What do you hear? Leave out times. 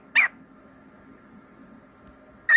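Cockatiel chirping.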